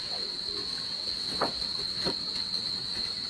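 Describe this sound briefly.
Insects chirring in one steady, unbroken high-pitched drone.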